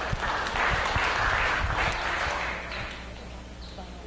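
A congregation clapping, the applause dying away about three seconds in.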